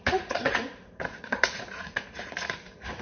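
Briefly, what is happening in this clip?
Scissors cutting into a toy's card packaging: a string of irregular snips and scrapes.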